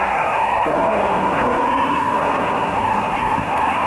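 Steady drone of an aircraft engine over a bed of hiss, a low hum swelling in about a second in and easing off after the middle.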